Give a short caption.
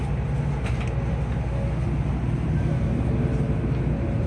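Steady low hum inside the passenger cabin of a Kyushu Shinkansen N700-series train standing at a platform, from its onboard equipment running while stationary.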